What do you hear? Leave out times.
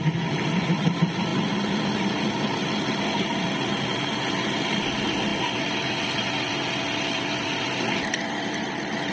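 Metal lathe running and cutting a metal plate, a steady machine noise.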